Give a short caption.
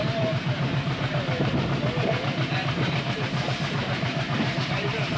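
ALCO diesel locomotive chugging under power as the train gathers speed, a steady rapid exhaust beat, with carriage wheels clattering on the rails.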